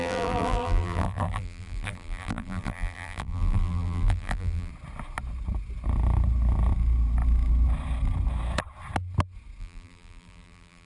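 Wind buffeting a camera microphone on a sport-fishing boat's deck: an uneven low rumble that swells and drops, loudest in the middle, with a few sharp knocks, and settles quieter near the end.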